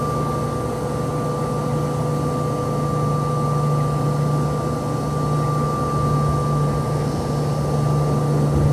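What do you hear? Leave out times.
Steady background hum and hiss with faint high steady tones.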